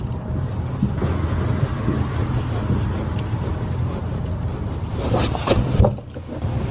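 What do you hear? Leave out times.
Hands fitting a clamp on a power steering return hose.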